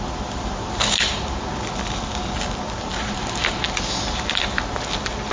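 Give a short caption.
Chef's knife cutting down through a fudgy brownie. Its thin, crisp top crust gives a few sharp crackles and clicks.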